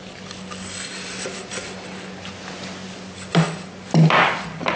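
A dish set down on a glass coffee table: four sharp clinks in the second half, the third the loudest with a short ring after it.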